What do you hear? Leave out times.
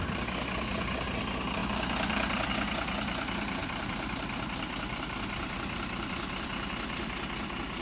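MAZ 103.485 city bus, with a Mercedes-Benz engine and Allison automatic gearbox, running as it pulls to a stop, heard from inside the bus.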